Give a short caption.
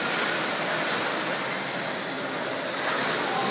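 Steady din of a busy motorcycle assembly line: a dense, even noise of machinery and conveyor work with no single sound standing out.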